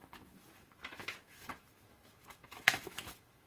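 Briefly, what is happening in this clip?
Paper pages of a thin instruction booklet being turned one after another: irregular crisp rustles and flicks, a few of them louder than the rest.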